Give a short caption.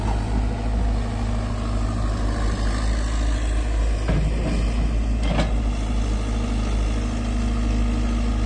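Tracked excavator's diesel engine running steadily under load as the machine digs soil and swings to load, with a strong low hum.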